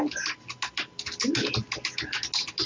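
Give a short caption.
Computer keyboard being typed on: rapid, irregular keystroke clicks as a short list of words is entered.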